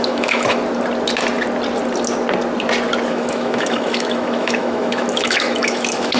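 Hand swishing cut yardlong beans through water in a plastic basin: irregular small splashes and drips, busier near the end. A faint steady hum runs underneath.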